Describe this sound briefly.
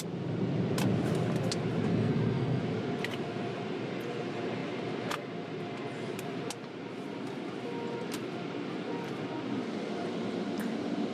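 Steady rushing noise of car wash tunnel machinery, heard from inside a car.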